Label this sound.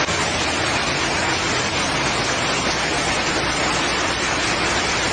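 cow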